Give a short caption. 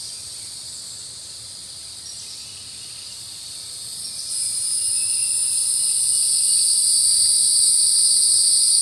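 Chorus of cicadas buzzing in sunny summer woods as a steady, high, shrill drone.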